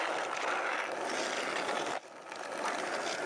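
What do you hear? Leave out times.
Skateboard wheels rolling on rough asphalt, with sharp clacks of the board's tail popping and the board landing. After a quieter first stretch with a few scattered knocks.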